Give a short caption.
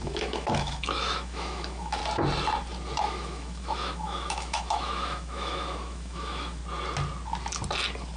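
Chef's knife cutting a red bell pepper on a wooden cutting board: irregular knife knocks against the board.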